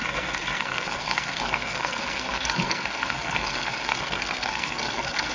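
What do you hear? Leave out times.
Water running steadily from an LG refrigerator's door dispenser into a plastic pitcher, flushing a newly installed water filter.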